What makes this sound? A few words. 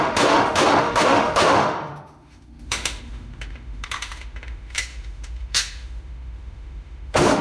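pistol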